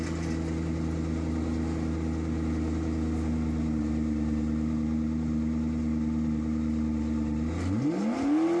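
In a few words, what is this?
car engine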